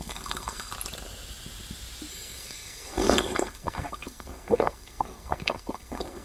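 Pepsi poured from a can into a glass mug, with a steady fizzing hiss for about three seconds. Louder drinking sounds follow, swallows and sips, with a loud breath near the end.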